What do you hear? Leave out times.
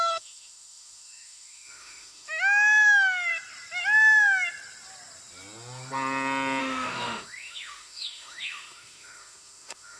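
Farm-animal calls.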